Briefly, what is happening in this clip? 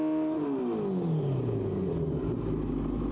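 Streetfighter motorcycle engine during a rear-tyre burnout.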